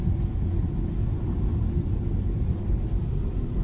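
Steady low rumble of a Tata Altroz driving on a wet highway in heavy rain, heard from inside the cabin: tyre and road noise mixed with rain.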